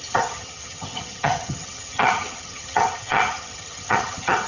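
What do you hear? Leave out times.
Kitchen knife cutting tomatoes on a wooden chopping board.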